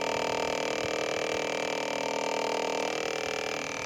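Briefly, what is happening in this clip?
A micro lathe's motor and spindle run with a steady whine while a tool cuts a square stick of wood.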